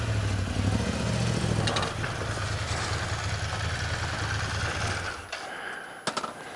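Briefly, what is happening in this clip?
Ducati Scrambler's air-cooled L-twin idling at a standstill.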